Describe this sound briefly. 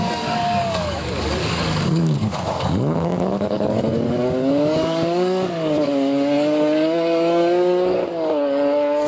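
BMW M3-engined straight-six rally car revving hard, its pitch climbing and dropping again and again through gear changes as it passes at stage speed.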